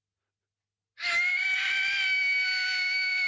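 A long, high-pitched scream of terror held steady on one pitch for about two and a half seconds, starting about a second in and cutting off sharply.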